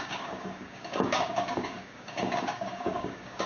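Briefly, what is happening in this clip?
1915 glass-jar dasher butter churn worked by hand: the dasher rod is plunged up and down through the lid in a steady rhythm of strokes, each giving a clack of metal on the lid with the cream sloshing in the jar. The cream is still thin and watery, not yet turned to butter.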